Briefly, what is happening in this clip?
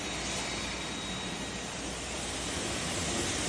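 High-pressure water jet from an AR630-TSS hot-water pressure washer spraying against the metal walls of a kitchen exhaust hood. It is a steady rushing spray, rinsing off foamed degreasing chemical and grease.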